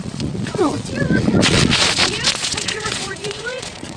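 Unclear voices calling out. About one and a half seconds in there is a loud rustling burst, followed by a quick run of crunching clicks.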